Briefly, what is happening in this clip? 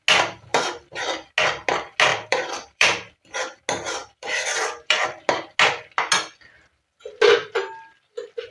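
A spatula scraping and stirring thick masala paste in a non-stick kadai.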